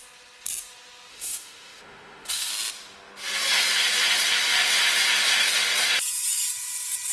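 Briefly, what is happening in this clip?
Wire-feed (MIG) welder arcing on the car body's sheet steel.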